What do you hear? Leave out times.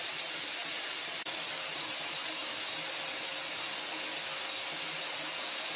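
Paint Zoom electric paint sprayer running steadily while spraying: its turbine motor whines and air rushes out through the hose and gun.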